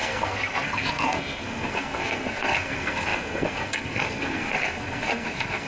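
Metal spoon and fork clicking and scraping faintly against a bowl of meatball soup as the meatballs are cut, with a few sharper clicks spaced a second or so apart.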